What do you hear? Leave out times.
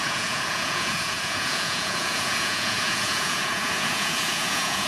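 Boeing 737-800's twin CFM56-7B turbofans running at taxi power as the jet rolls past.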